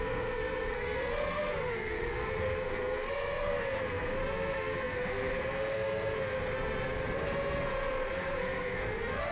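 Electric motors and three-blade 5-inch propellers of an FPV racing quadcopter (Racerstar BR2205 2600KV brushless motors) whining and buzzing in flight. The pitch rises and falls with throttle, with a quick swell and dip about nine seconds in.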